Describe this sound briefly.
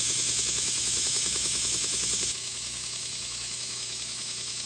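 Belt grinder running with a steady motor hum and a continuous hiss as a steel knife blade is ground against the abrasive belt. The grinding sound changes in character abruptly several times.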